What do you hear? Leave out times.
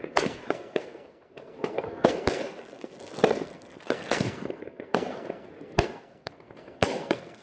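New Year's Eve fireworks and firecrackers going off: an irregular string of sharp bangs, some loud and others fainter.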